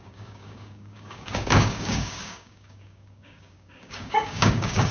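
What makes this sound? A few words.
dog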